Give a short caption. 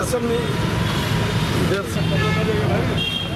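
Voices of people walking in a group, talking over steady road traffic noise.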